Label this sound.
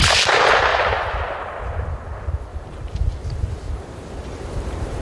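rifle shot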